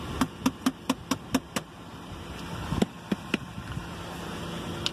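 Shoes knocked against each other to shake off wet snow: a quick run of about seven knocks, then three more, and two more near the end.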